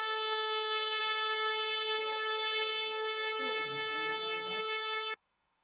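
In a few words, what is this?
air horn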